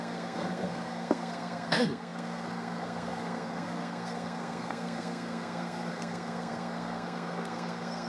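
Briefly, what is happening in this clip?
Steady low machine hum, typical of an air conditioner or fan running in a small room.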